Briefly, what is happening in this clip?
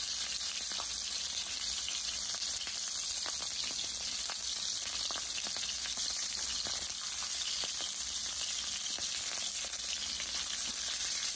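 Smoked sausages sizzling and crackling in hot oil in a skillet as they are turned with tongs.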